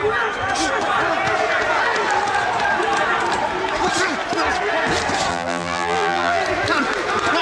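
Ringside voices of men shouting and calling out through a boxing bout, overlapping without a break. Several sharp slaps of gloves landing are heard over them.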